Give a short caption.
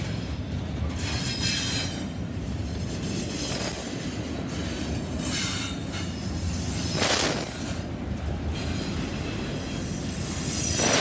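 Double-stack intermodal freight train passing close by, its well cars rolling over the rails with a steady rumble.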